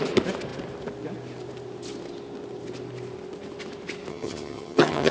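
Sharp slaps and thuds of a point-fighting drill exchange, gloved strikes and bare feet on the mats. They come in a quick flurry at the start and another about five seconds in, with quieter shuffling between.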